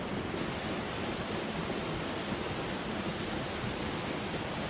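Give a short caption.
Steady rush of a creek's water falling and running over rocks, an even sound without a break.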